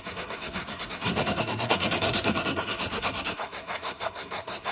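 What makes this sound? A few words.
sandpaper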